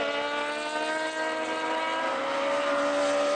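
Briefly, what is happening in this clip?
Several classic superbike racing motorcycles running hard on the circuit, their engine notes overlapping and rising and falling in pitch as they corner and pass.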